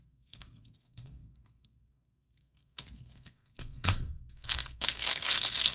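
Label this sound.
card pack wrapper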